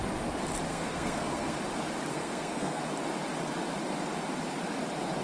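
Creek rapid rushing and splashing in a steady, even whitewater roar around a kayak running down it.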